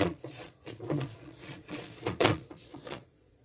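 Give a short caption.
Plastic embroidery hoop being handled and unclipped from the arm of a CNY portable embroidery machine: a few irregular plastic clicks and knocks.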